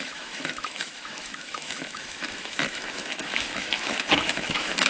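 Crackling crunch of mountain-bike tyres grinding up loose sandy gravel on a steep climb, with many small scattered clicks.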